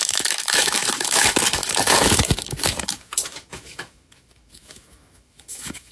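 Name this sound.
card pack wrapper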